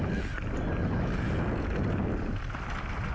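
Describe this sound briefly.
Wind buffeting the action camera's microphone during a fast mountain-bike descent, over the steady crunch of tyres on loose stony dirt. A Mondraker Crafty Carbon XR electric mountain bike rattles and knocks as it runs over rocks.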